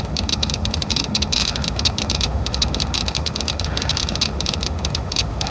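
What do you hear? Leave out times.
A steady, dense chorus of fast ticking calls from night-calling creatures.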